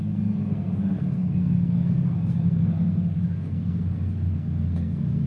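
A steady low rumble like a running motor vehicle.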